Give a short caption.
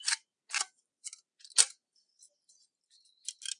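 Scissors snipping through thin aluminium sheet cut from a drink can.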